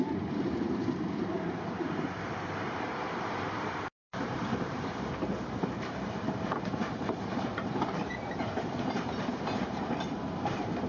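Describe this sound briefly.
Ganz articulated trams passing on street track: a steady rolling rumble of steel wheels on rail.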